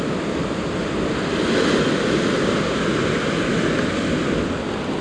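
Ocean surf washing and breaking over rocks below, a steady rush with wind buffeting the microphone; it swells a little about two seconds in.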